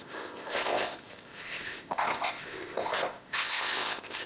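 Clear plastic bags around packaged antennas crinkling and rustling as they are handled and lifted out of a box, in several short, irregular bursts.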